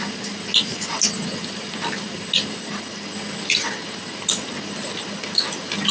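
Close-miked mouth sounds of someone eating rice and chicken curry: faint, irregular wet clicks and smacks of chewing, roughly one a second.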